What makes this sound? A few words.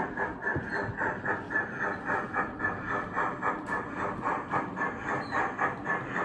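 model steam locomotive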